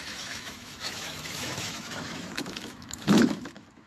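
A large metal road sign scraping as it is dragged up over a stone canal edge, with a loud bump about three seconds in as it comes onto the bank.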